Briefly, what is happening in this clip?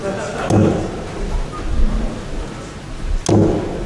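Two steel-tip darts thudding into a Unicorn bristle dartboard.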